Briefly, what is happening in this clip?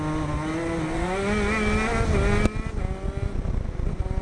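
A 125cc two-stroke KZ shifter kart engine at racing speed, heard from on board. Its pitch slides down and climbs back up again and again as the kart slows for corners and accelerates out of them.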